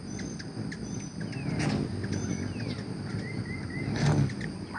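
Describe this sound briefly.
Hummingbirds chipping and chittering as they jostle around a feeder.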